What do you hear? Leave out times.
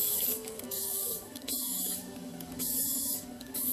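Cordless electric screwdriver backing out the screws of a laptop's bottom cover.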